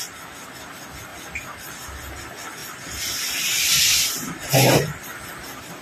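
Mouth and breath sounds from a person eating a rice meal by hand: a rising hiss of drawn-in air about three seconds in, then one short, sharp vocal sound from the throat, the loudest thing here, just before five seconds.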